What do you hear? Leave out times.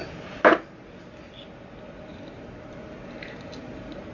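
Small metal keychain hardware clinking and clicking as it is worked by hand. Light clicks come scattered throughout.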